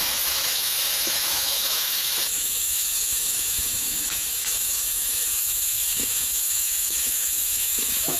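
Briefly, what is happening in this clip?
Potatoes and spice paste frying in a kadai.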